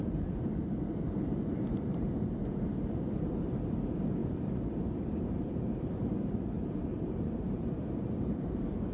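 Steady low rumble inside the cabin of an Airbus A321 rolling out on the runway just after landing.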